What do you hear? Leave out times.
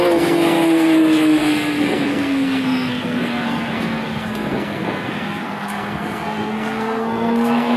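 Cars being driven hard on a race circuit.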